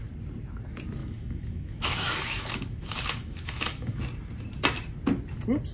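Plastic miniature sprues being handled and laid out on a table: rustling and light clattering of the plastic frames, with a louder scraping burst about two seconds in and a few sharp clicks.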